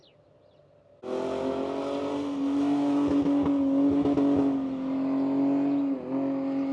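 Toyota Land Cruiser engine held at high revs, a loud steady drone with a slight dip in pitch near the end, as the SUV drives through soft dune sand. It comes in abruptly about a second in, after a faint, quieter stretch.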